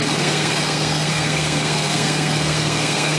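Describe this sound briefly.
Light aircraft's piston engine and propeller droning steadily, heard from inside the cabin, with a constant low hum under a wash of noise.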